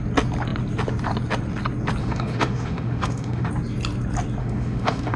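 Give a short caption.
Close-up eating sounds: chewing and biting, with scattered small clicks and smacks and a couple of louder ones, over a steady low hum.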